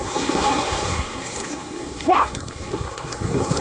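Shallow surf washing over sand at the water's edge, with wind on the microphone. A short voice exclamation cuts in about two seconds in.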